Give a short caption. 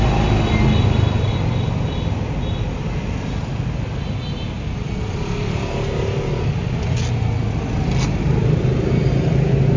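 Steady low engine rumble.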